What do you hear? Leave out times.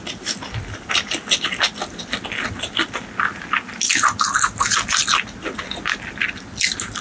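Close-miked chewing of soft steamed dumplings: wet mouth clicks and smacks throughout.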